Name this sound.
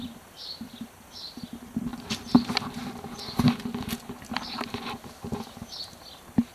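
footsteps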